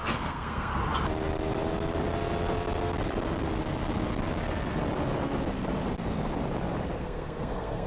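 Sport motorcycle engine running under way, the rider's view over a Yamaha fairing, with heavy wind rumble on the mic. The engine note holds steady, then rises quickly near the end as the bike accelerates.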